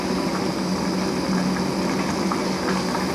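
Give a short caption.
Thick fish curry bubbling at a simmer in a stainless steel pot as a wooden spoon stirs it, with a steady low hum underneath.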